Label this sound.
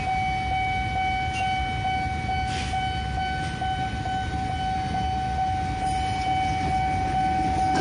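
level crossing alarm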